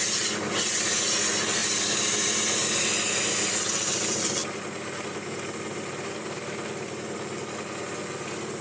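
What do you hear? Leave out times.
A small benchtop metal lathe spins a steel rod while it is worked with tooling and an abrasive pad held by hand.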